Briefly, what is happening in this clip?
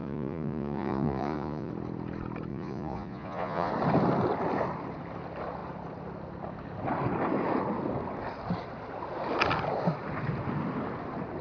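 Small waves washing and splashing against the rocky shore in repeated surges, with wind on the microphone.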